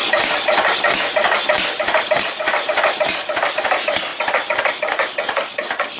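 Rapid, irregular mechanical clicking clatter, thin with little low end, slowly fading toward the end.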